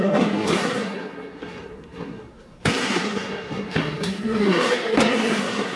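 Expanded-metal grill grate rattling and clanking against a cut-open 55-gallon steel drum as it is lifted out, with two sharp metal bangs, about three seconds in and about five seconds in, the second the louder.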